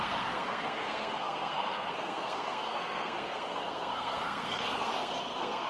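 Airbus A319 jet engines heard steadily as the airliner rolls along the runway after landing, a broad rushing noise with no clear pitch.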